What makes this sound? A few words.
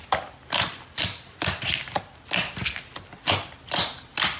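slime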